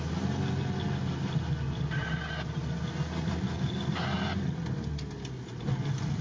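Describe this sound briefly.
UAZ-469 engine heard from inside the cab, running steadily at low revs as the truck creeps through snow.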